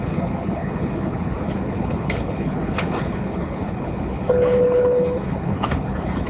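Cabin noise inside an Airbus A319 taxiing after landing: a steady low rumble of the idling engines and rolling airframe, with a few sharp clicks. Just past halfway a single steady tone sounds for about a second.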